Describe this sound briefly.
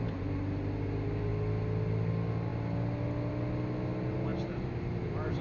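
Audi RS4's V8 engine heard from inside the cabin, accelerating through the gears: the note climbs, drops at an upshift and climbs again.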